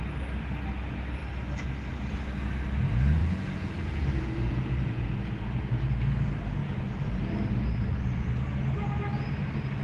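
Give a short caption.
Fiat Siena's engine and road noise heard from inside the cabin while driving in city traffic.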